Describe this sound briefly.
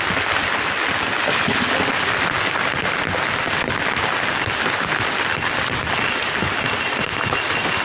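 Steady rain falling, an even patter of many separate drops.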